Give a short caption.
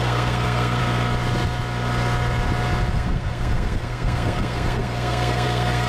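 Converted Imperial P56 electric motor, driven by a pulsed asymmetric controller, running noisily at about 3600 RPM with a steady hum and a high whine.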